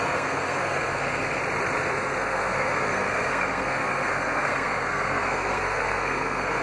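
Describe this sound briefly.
6.6-litre Duramax V8 diesel idling steadily and loudly, heard close up with the hood open.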